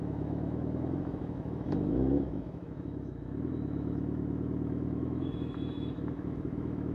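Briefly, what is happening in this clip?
Suzuki Hayabusa's inline-four engine running under the rider.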